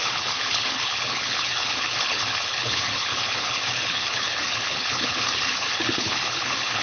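Ground beef picadillo frying in a pan, a steady soft sizzle.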